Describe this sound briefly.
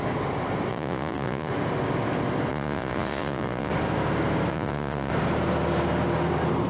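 Truck's diesel engine and road noise heard from inside the cab while driving, a steady drone.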